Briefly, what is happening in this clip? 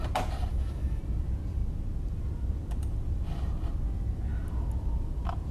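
Printed-plastic and metal parts of a 3D printer's X-axis assembly being fitted by hand onto its upright rods: three sharp clicks and knocks.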